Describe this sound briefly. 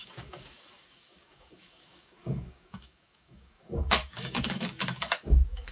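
Scissors snipping through the plastic shrink-wrap on boxed hardback sets, with the film crackling and crinkling as it is cut and pulled away.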